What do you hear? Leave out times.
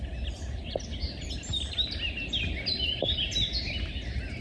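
Chorus of several songbirds singing and chirping in wet bog woodland, many overlapping trills and chirps. Occasional short knocks come through.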